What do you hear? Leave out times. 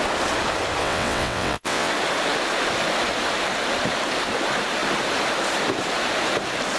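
Rushing whitewater of a river rapid.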